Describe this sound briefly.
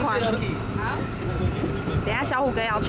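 Voices talking over a steady low rumble from the bus and street traffic.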